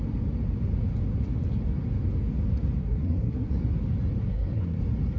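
Steady low rumble inside an Airbus A320's cabin on final approach, from the engines and the air rushing past the airframe, heard from a window seat by the wing.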